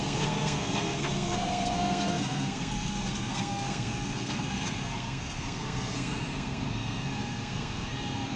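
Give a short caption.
Fendt tractor's diesel engine running steadily under load while ploughing, heard inside the cab, with a faint wavering whine above the drone.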